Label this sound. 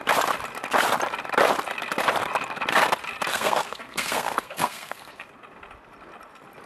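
footsteps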